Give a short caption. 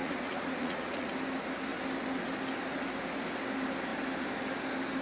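A steady mechanical hum over constant background noise.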